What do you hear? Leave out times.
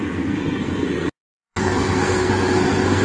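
Tracked rice combine harvester running steadily while it cuts rice: engine and threshing machinery.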